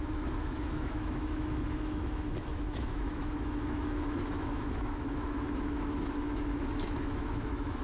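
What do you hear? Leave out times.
Apollo Explore electric scooter riding at a steady speed: the motor's even, single-pitched whine over a low rumble of wind on the microphone, with occasional light clicks.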